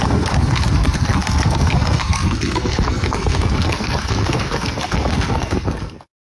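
Hooves of a horse in harness trotting on a paved road: a quick, steady clip-clop over a low rumble. The sound cuts off suddenly shortly before the end.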